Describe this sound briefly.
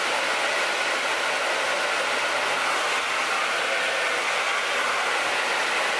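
Hand-held hair dryer with a diffuser attachment running steadily, blowing air through wet curly hair.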